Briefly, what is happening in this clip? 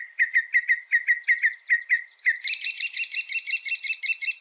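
Northern mockingbird singing: it repeats one note many times in quick succession.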